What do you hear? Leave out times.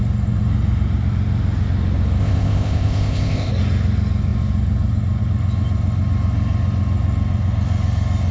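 Canadian Pacific freight train rolling past.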